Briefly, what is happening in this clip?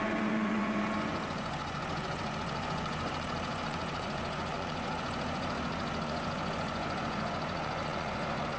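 Steyr 8130 Turbo tractor's diesel engine running and driving the yarder's winch drums as they reel in wire rope: a steady mechanical whine over the engine.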